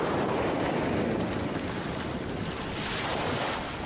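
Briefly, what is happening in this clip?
Sea surf washing onto a sandy beach.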